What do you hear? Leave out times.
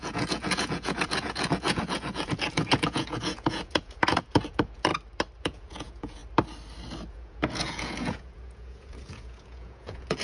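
Hand-held paint scraper with a wooden handle scraping cracked, flaking old paint off wooden clapboard siding in runs of quick, hard strokes, with short pauses between runs.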